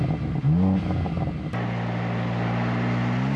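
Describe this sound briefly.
BMW M3 Competition's S58 twin-turbo straight-six heard through its quad-tip exhaust, in several short cut-together runs: the engine note climbs hard and drops back at each gear change as the car accelerates, and later rises and falls repeatedly as it is revved.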